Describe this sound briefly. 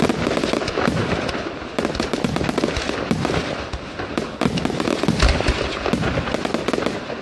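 Aerial fireworks display.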